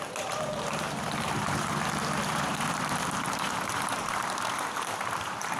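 Congregation applauding, many hands clapping at once, with a faint steady low tone underneath.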